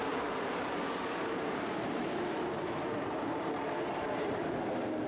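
Several dirt-track race trucks' engines running hard together around the oval, a loud steady blend of engine notes.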